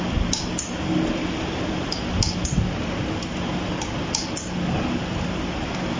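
Sharp light metallic clicks of a hand tool working against a connecting rod cap on a Cummins QST30 diesel engine, mostly in quick pairs, four times over a few seconds, with a steady low hum underneath.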